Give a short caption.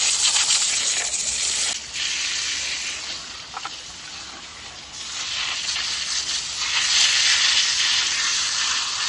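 Water from a pistol-grip garden hose spray nozzle jetting onto a freshly dug elephant-ear (taro) bulb and its roots, washing the soil off.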